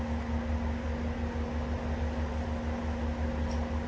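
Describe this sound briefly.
Steady low mechanical hum.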